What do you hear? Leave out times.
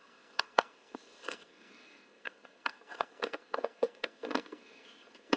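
Plastic toy dump truck parts clicking and knocking as they are handled and fitted together.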